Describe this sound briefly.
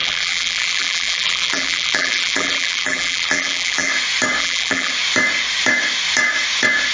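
Oxy-fuel torch flame hissing steadily while it heats a steel knife tang for bending.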